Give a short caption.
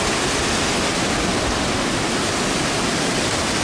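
Heavy, steady rain from Hurricane Florence pouring down, an even dense hiss, with a couple of brief low rumbles.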